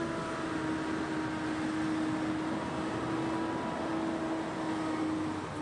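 Valtra S416 tractor's 8.4-litre AGCO Power engine running steadily while pulling a cultivator, with a steady droning hum.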